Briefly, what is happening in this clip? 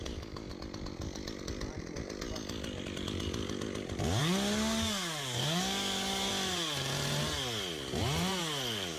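Chainsaw running at low speed.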